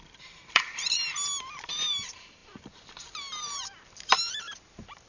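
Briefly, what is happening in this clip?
Three-week-old Siamese kittens mewing again and again in short, high, thin calls that rise and fall.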